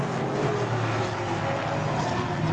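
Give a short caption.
A pack of Super Late Model stock cars racing around an oval, their V8 engines overlapping and rising and falling in pitch again and again as the cars come past, at a loud, steady level.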